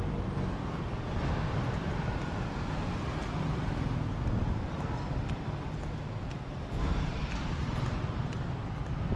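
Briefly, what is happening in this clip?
City street traffic: motor vehicles running past with a steady low engine hum, and people's voices mixed in.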